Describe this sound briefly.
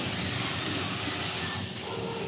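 Servo-drive impulse-seal bag-making machine running through its cycle.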